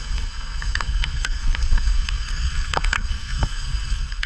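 Wind buffeting the camera microphone as a steady low rumble, with irregular sharp taps of raindrops striking the camera at the start of a tropical downpour.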